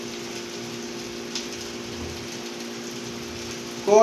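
Chopped carne asada sizzling steadily on a hot comal, an even hiss with a faint steady hum beneath it and a light click about one and a half seconds in.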